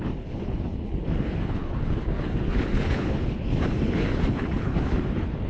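Loud wind rushing and buffeting over the camera microphone from the airflow of a paraglider in flight, rising a little in strength about halfway through.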